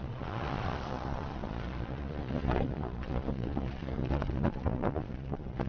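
Wind rushing over the microphone of a rider on an electric unicycle, over a low rumble, with a cluster of short crackles in the middle.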